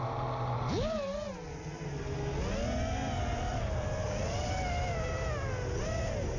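FPV racing quadcopter's motors and propellers, recorded from the camera on board. A steady low hum while armed on the ground, then a sharp rising whine about half a second in as the throttle is punched for takeoff, after which the pitch wavers up and down with the throttle.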